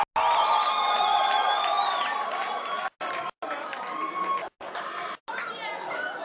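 Audience cheering and chattering after a winner is announced, with a long high whistle about half a second in. The sound cuts out completely for brief moments several times.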